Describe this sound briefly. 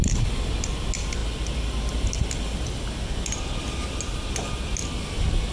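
Glidr Sahara clone balisong (butterfly knife) being flipped, its handles and blade clicking against each other in irregular sharp clicks.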